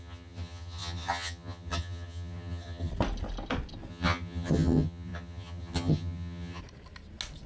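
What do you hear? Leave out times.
Metal table-frame pieces clinking and knocking as they are handled and fitted together.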